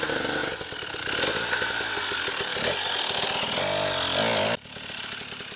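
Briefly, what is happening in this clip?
Enduro dirt bike engine revving up and down as the bike pulls away and climbs a steep leafy slope.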